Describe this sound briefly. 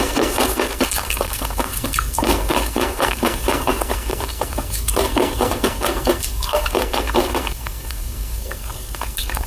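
Close-miked eating by hand.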